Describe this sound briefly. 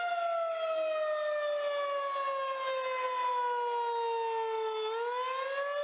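Rotating outdoor tornado warning siren sounding a wail during a tornado drill. The pitch climbs quickly, holds.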